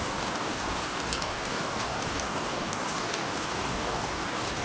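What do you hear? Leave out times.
Steady rain falling, an even wash of noise with scattered sharp drop taps throughout.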